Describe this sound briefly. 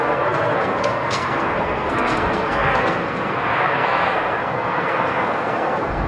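Twin jet engines of an Airbus A330 airliner running on the runway: a steady, even rushing noise that holds at the same loudness throughout.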